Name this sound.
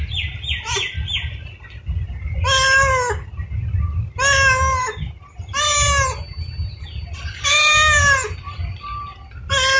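cat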